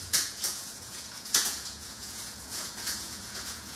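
Upper Deck Allure hockey trading cards slid and flicked against each other in the hands as a pack is sorted: several short rustling strokes, the two loudest about a third of a second and one and a half seconds in.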